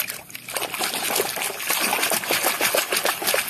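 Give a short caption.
Water splashing and sloshing in a basin as a hand scrubs a plastic toy monster truck clean of mud, in quick, irregular splashes.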